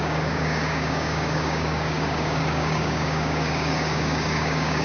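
Indian Railways diesel locomotive engine running steadily as the locomotive moves slowly toward the coach it is to couple to, a constant low drone with a steady hum.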